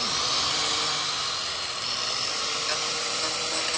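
Electric angle grinder switched on: it spins up with a rising whine, then runs at full speed with a steady high whine and hiss.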